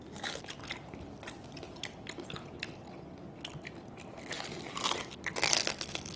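Close-up crunching and chewing as crispy lechon kawali (deep-fried pork belly) is bitten: a few separate crunches early on, then a cluster of louder crunches, the loudest about five and a half seconds in.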